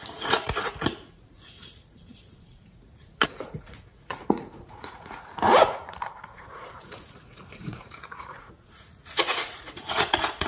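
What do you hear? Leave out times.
Soft modelling clay being peeled and squeezed by hand out of plastic moulds, giving irregular bursts of sticky crackling and squishing with small plastic clicks.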